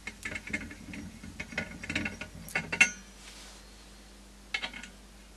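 BSA Superten air rifle's body bottle (its air cylinder) being unscrewed by hand from a diver's tank fill adapter after filling: a quick run of small metallic clicks and rattles for about three seconds, then a couple of light clicks near the end.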